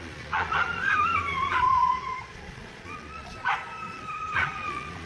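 Azawakh sighthounds barking and whining: about five short, sharp barks, with two long, wavering high-pitched whines in between, the excited cries of dogs at a lure coursing.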